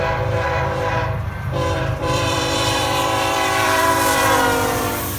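Locomotive air horn sounding over a low diesel rumble: a long blast, a short one, then a long blast that falls in pitch near the end.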